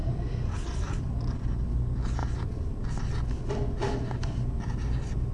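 Dry-erase marker writing digits on a whiteboard: a quick, irregular run of short strokes, over a steady low hum.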